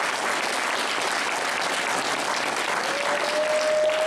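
Crowd applauding: dense, steady clapping. Near the end a single held tone joins in for about a second and a half.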